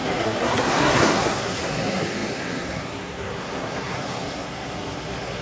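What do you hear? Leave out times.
Sea waves washing onto a beach.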